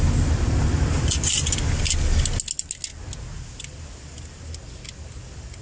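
Handling of a roll of vinyl electrical tape as it is wrapped around wires: sharp crackling clicks and rustles, with a quick run of clicks about two and a half seconds in. A low background rumble cuts off abruptly at the same moment.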